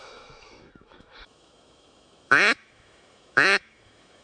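Hunter's mouth-blown duck call sounding three short quacks, about a second apart.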